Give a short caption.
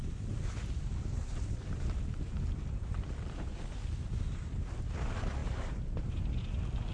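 Steady low rumble of wind buffeting the microphone of a skier's camera during a descent.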